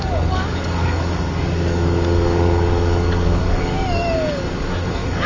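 Distant single-engine propeller aerobatic plane, a Van's RV-4, droning steadily as it pulls to vertical and rolls. A few short, wavering pitch glides sound over the drone.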